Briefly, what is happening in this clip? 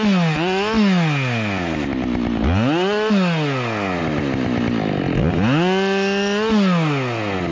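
Husqvarna two-stroke chainsaw limbing spruce branches, revved to full throttle and dropped back again and again in short cuts.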